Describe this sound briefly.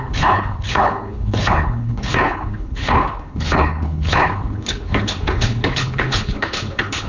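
Chef's knife slicing through an onion onto a wooden cutting board.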